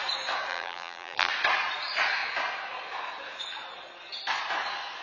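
Rubber handball smacking off hands, the front wall and the floor during a rally, sharp echoing smacks in a large hall: three close together around one and a half seconds in, and one more near the end.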